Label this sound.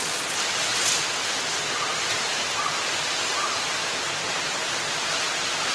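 metal cup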